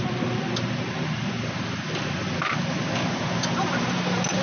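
A few light metal clicks and clinks from parts and tools being handled on the engine, over a steady low hum.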